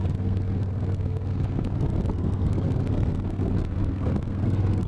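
Harley-Davidson touring motorcycle's V-twin engine running steadily at highway cruising speed, with wind rushing over the microphone.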